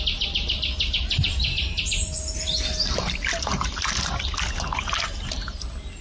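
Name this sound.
water splashing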